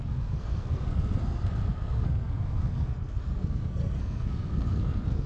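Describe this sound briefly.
Airflow buffeting the microphone of a wing-mounted camera on a hang glider in flight: a loud, steady low rumble of wind, with a faint steady whistle above it.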